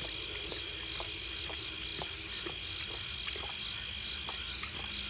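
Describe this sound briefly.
Lioness lapping water close to the microphone, heard as a string of soft, quick ticks. Behind it, a steady high trilling of night insects such as crickets.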